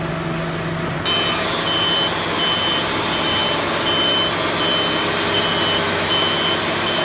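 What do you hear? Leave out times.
Wood-Mizer LT70 sawmill running while the saw head is set up on the log.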